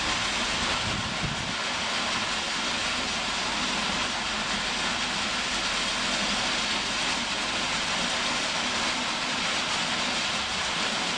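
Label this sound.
freight train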